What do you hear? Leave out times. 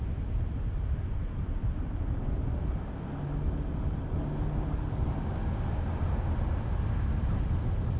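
Steady low rumble of wind buffeting the microphone of a camera on a moving car, mixed with the car's road noise.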